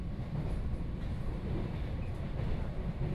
Nangang District, Taipei City - On the train